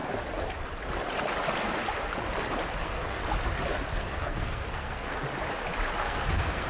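Steady hiss of water washing against the shore, with a few small splashes in it. Uneven low wind rumble on the microphone comes and goes, heavier near the end.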